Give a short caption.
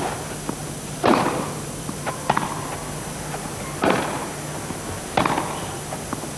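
Tennis rally on a grass court.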